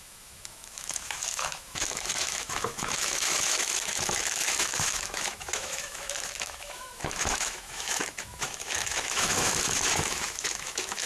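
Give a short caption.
Cardboard packaging box being handled and opened, with clear plastic wrap crinkling and rustling.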